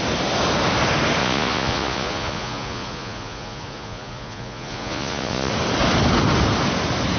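Ocean surf breaking on a sandy beach: waves crash and wash up the shore, swelling about a second in and again, louder, around six seconds.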